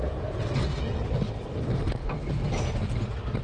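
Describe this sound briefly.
Railroad cars rolling directly overhead.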